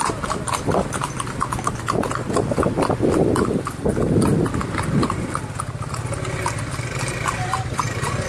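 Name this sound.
horse hooves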